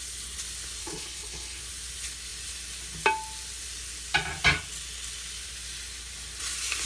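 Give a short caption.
Beef cubes sizzling in hot oil with fried onion and garlic in a metal pressure-cooker pot.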